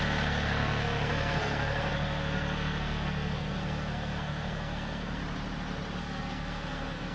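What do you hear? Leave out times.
John Deere compact tractor's diesel engine idling steadily, slowly growing fainter.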